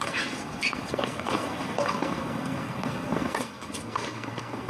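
Tennis ball being hit with a racquet and bouncing on a hard court: a string of sharp pops and taps, several a second, with the player's footsteps on the court between them.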